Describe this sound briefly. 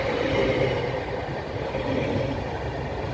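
A Stadler FLIRT electric multiple unit runs close past, with a steady rumble of wheels on the rails.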